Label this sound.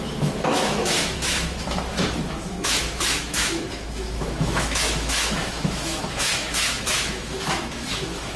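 clicks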